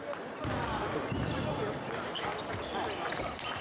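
A table tennis rally: sharp clicks of the ball coming off the bats, one of them a penhold bat with short-pips rubber, and bouncing on the table, with people's voices talking in the background.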